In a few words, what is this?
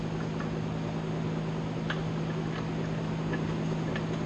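machinery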